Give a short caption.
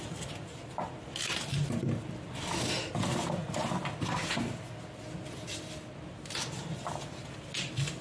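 Fresh broad bean pods being trimmed by hand with a small knife and put into a steel pot: irregular clicks, snaps and knocks, with light clinks of the knife and pods against the pot.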